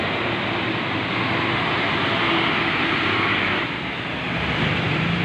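Concrete mixer truck's diesel engine running as the truck drives close past, with a steady rush of tyres on the wet road.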